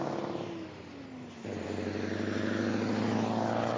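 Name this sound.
truck engine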